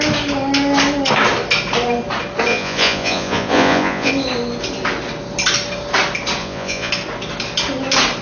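Spoons and dishes clinking, scraping and knocking on a kitchen counter as a small child handles them, with one loud clank about three and a half seconds in.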